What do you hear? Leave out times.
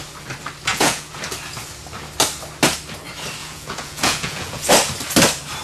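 Scuffle of a multi-attacker baton drill.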